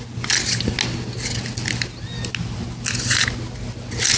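Clear plastic packet of fishing hooks being handled, crinkling faintly, with scattered small clicks and a louder crinkle of the plastic near the end.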